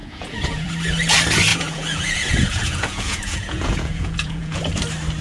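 Boat engine idling: a steady low hum that fades in and out, with scattered knocks and clicks on the deck.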